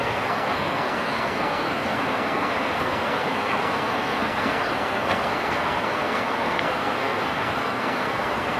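Steady, even rushing noise, with a few faint high chirps about half a second in and a single sharp click near the end.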